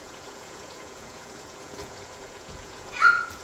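Steady hiss from the pot of onions cooking in oil on the gas stove, then two short high-pitched shrieks from a child near the end.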